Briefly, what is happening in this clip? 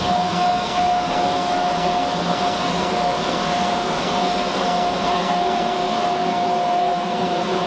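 ÖBB class 1144 electric locomotive hauling double-deck City Shuttle coaches, approaching and passing at speed.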